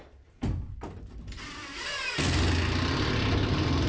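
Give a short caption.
Cordless power drill running in several quick short bursts.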